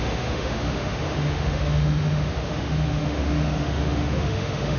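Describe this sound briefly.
Steady background hum and hiss, the low hum swelling and fading a little.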